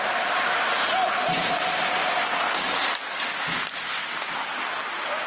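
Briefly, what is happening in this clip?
Ice hockey game sounds: skates scraping the ice, sticks and puck knocking against each other and the boards, and indistinct shouts from players.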